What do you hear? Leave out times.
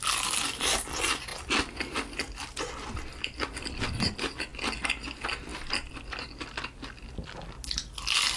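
Close-miked chewing of crispy fried chicken: the batter crust crunches and crackles irregularly between wet chewing.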